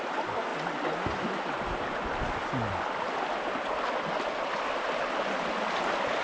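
Steady rushing of flowing water, like a stream, holding an even level throughout.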